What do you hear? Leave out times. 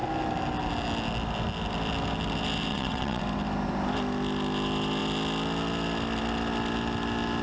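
2010 Aprilia RSV4's V4 engine at speed on track, rising in pitch as it accelerates, dropping in steps at gear changes and falling away when it slows for corners, with a steady rush of wind noise underneath.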